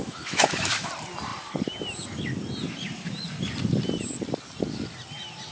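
Gusty wind rumbling on the microphone in an open field, with small birds chirping over and over in short arched notes. A brief sharp swish comes about half a second in.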